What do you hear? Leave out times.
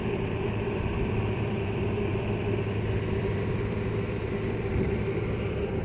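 Steady drone of a river passenger launch's engine heard from on deck.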